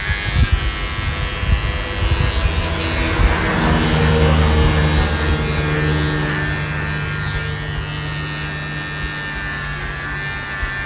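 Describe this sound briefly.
Electric pet grooming clippers switched on and running with a steady buzz, with scattered light knocks.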